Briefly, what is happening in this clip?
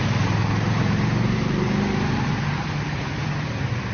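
A motor vehicle's engine running close by.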